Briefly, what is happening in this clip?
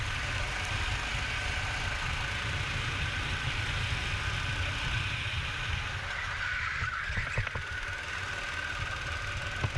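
Go-kart engine running at racing speed, heard from onboard the kart, over a steady low rumble.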